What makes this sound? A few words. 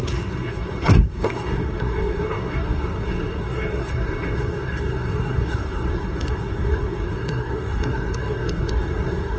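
car door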